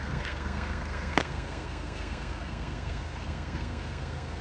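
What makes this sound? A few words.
forklift engine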